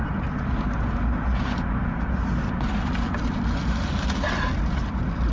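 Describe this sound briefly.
Steady low hum of a car's cabin.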